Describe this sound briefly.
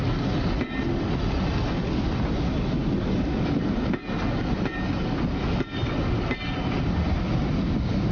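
A train of passenger coaches rolls past close by, its wheels clacking over the rail joints in a string of uneven clicks over a steady rumble of running gear.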